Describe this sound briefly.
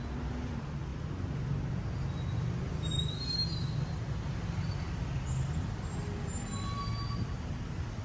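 Steady low rumble of a running vehicle, with a few short, faint high squeaks scattered through it.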